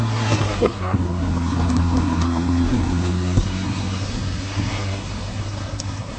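Toyota Corolla sedan's engine running steadily as the car pulls away up a snow-covered hill after being pushed free. The sound slowly fades as the car drives off.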